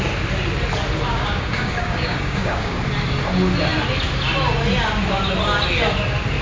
Morning in the park, Traffic Sound, Environmental sounds, Birdsong, A group of elderly people chatting
Binaural recordings
Taipei City, Taiwan, February 2014